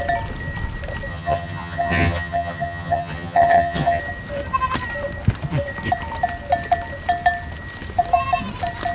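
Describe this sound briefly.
Bells on goats clanking in short irregular clusters, with a sustained ringing note for most of the stretch. Goats bleat now and then.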